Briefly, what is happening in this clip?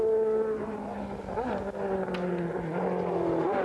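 Racing motorcycle engines at high revs going past.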